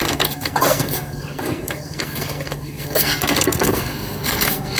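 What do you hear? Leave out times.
Electric roller shutter motor running as the shutter curtain winds down, a steady low hum with irregular clicks and knocks from the curtain as it is guided down through its side tracks by hand.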